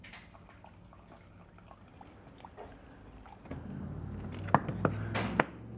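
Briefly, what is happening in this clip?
Paint activator and reducer poured into a disposable plastic mixing cup: a faint trickle with light handling clicks.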